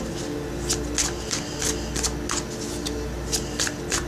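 A deck of tarot cards being shuffled by hand: faint, irregular crisp snaps and rustles of the cards sliding against each other.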